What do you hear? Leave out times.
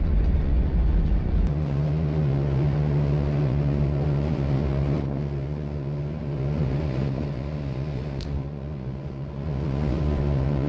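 Steady engine and tyre noise of a car driving on a highway, heard inside its cabin.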